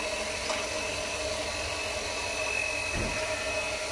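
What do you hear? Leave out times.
A steady machine whir with hiss and a faint high tone, level throughout.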